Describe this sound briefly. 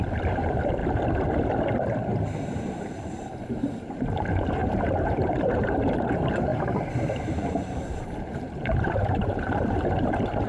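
Scuba regulators heard underwater.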